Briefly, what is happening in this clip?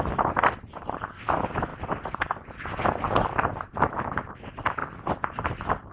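Footsteps of a person walking, a run of short irregular steps.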